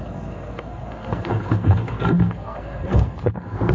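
Rubbing and knocking handling noise from a helmet-mounted camera being held and moved, over a low rumble, with some muffled talk.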